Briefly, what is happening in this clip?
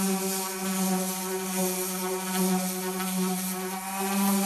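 Random orbital sander running steadily against the hardened filler over a fiberglass wing patch, a constant motor whine with gritty sanding hiss.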